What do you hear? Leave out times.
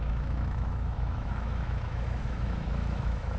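Single-engine Piper Cub light aircraft running at high power through its takeoff and low climb-out: a steady propeller-and-engine drone.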